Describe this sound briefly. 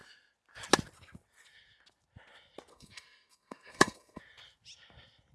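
A long tennis rally.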